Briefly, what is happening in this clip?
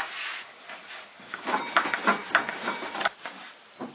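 Kitchen utensils and dishes being handled: many light, irregular clicks and taps.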